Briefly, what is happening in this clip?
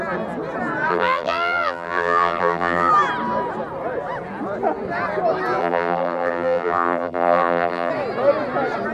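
Spectators' voices talking over one another in overlapping chatter.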